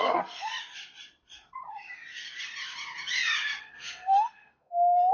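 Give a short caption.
Parrots calling.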